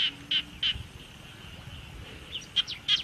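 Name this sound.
animal call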